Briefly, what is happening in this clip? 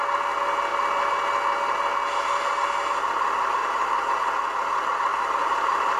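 Sound decoder of a Roco H0 class 628 diesel railcar model playing the diesel engine idling through its small speaker.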